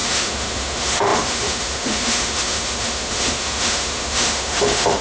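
Light knocks of kitchen handling: one sharp knock about a second in, and a quick run of three or four knocks near the end, over a faint steady hiss.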